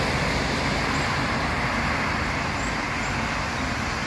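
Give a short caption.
City park ambience: a steady rumble of distant road traffic, with faint short high bird chirps scattered through it.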